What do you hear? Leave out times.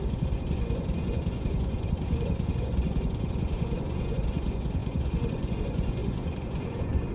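Car driving at speed, heard from inside the cabin.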